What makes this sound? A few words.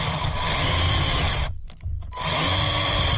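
chainsaw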